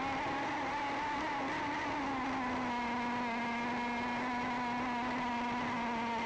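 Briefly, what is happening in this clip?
The O.S. 21 RXM nitro glow engine of an RC model power boat, a small two-stroke, running flat out at a steady high-pitched scream.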